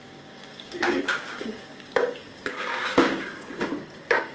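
Sliced onions frying in oil in a pot, stirred with a spoon that scrapes and knocks against the pot several times, starting about a second in.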